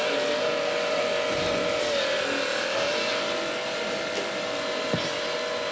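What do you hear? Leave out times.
Electric hydraulic pump of a scale RC Liebherr 944 Litronic excavator whining steadily. Its pitch sags briefly again and again as the boom and bucket take load.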